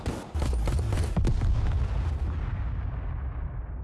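A rapid, uneven volley of gunshots, as from a pistol, over a deep low rumble. The shots stop after about two and a half seconds and the rumble fades away.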